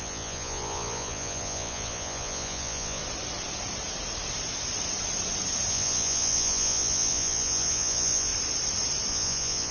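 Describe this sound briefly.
Steady, high-pitched chorus of insects in the grass.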